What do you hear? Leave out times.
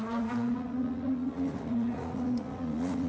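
Turbocharged four-cylinder World Rally Car engines running and revving as the cars drive through.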